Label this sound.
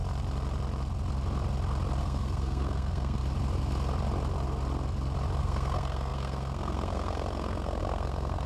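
airplane engine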